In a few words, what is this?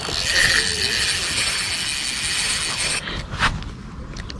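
fish splashing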